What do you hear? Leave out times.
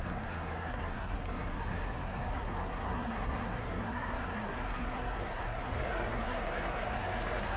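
BMW E30 race car's engine at racing speed, heard from inside the cockpit. The revs climb slowly and drop back several times at gear changes, over a constant heavy rush of road and wind noise.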